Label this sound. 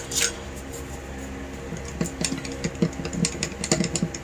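clicks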